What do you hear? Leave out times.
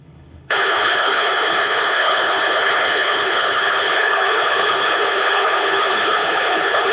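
Greatnice GTS-1346 portable speaker switched into FM radio mode.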